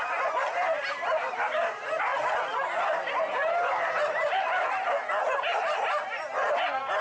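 A pack of hunting dogs yelping and baying without a break, many voices overlapping: the pack in full cry on a wild boar.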